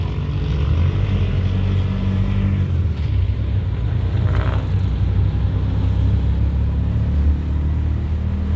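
Engine of a motor tricycle (motorcycle with sidecar) running steadily, heard from inside the passenger cabin while it drives through traffic, with a short higher-pitched noise about four and a half seconds in.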